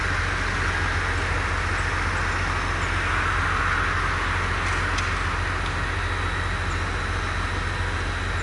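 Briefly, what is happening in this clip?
Tractor engines running steadily while working a pile of chopped maize on a silage clamp: a constant low drone under a broad hiss that swells and eases slowly.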